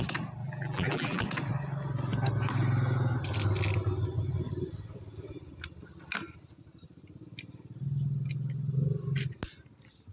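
Handling noise from the air rifle and scope: scattered clicks and rattles with a low rumble, and one sharp click about nine and a half seconds in.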